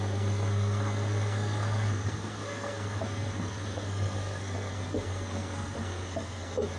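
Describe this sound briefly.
Supercharged V6 engine of a 2016 Audi S4 with a stage 1 tune and aftermarket intake, heard from under the engine, running steadily with a deep hum and faint tones drifting slowly in pitch.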